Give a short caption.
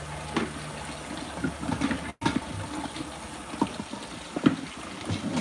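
Water running steadily from a kitchen tap, with a few light clicks and knocks of kitchenware.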